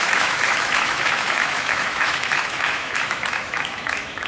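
Spectators in the stands applauding a point just won in a table tennis match: dense clapping that thins out and fades toward the end.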